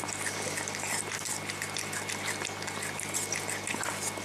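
A cat licking and chewing at soft ice cream: quick, irregular wet clicks and smacks of its tongue and mouth, several a second.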